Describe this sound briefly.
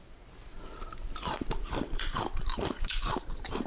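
Close-miked eating of spicy marinated crab: crab shell crunching and cracking between the teeth and fingers, with wet chewing.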